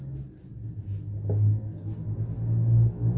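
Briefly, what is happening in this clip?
Flat paintbrush spreading white glue over an MDF piece: soft scratchy brush strokes with a few light clicks.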